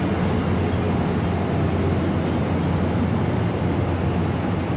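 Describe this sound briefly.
Steady rumble of rail traffic on a station platform.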